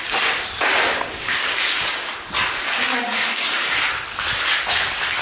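Footsteps on the wet rock floor inside a lava tube: irregular knocks and scuffs, the loudest about a second in, with the voices of other visitors in the background.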